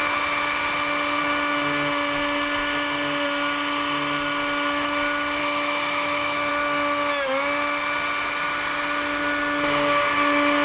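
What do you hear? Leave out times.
HobbyCNC router spindle running at a steady high whine while its bit carves a relief into wood.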